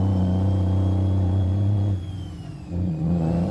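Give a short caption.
International truck's turbocharged Cummins L10 diesel pulling up through the gears of a 13-speed transmission: engine speed climbs in each gear and dips briefly at each of several shifts. A high turbo whistle rises and falls with the engine.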